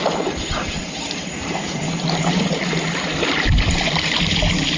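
A hooked fish splashing and thrashing at the water's surface as it is reeled in beside the boat. There is one short dull thump a little past the middle.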